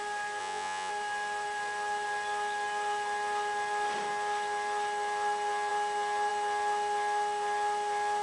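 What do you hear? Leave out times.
CNC hot-wire foam cutter running, its drive motors giving a steady, even whine with several overtones while the wire cuts slowly through a foam block.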